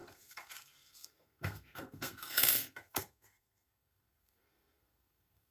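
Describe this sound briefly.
Clear plastic cutting plates, cardstock and thin metal butterfly dies being set down and shifted on a die-cutting machine's platform.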